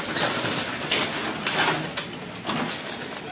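A JCB backhoe tearing down a stall: the digger's engine running under repeated crashing and scraping of corrugated sheet metal and timber as the structure collapses, with people's voices in the background.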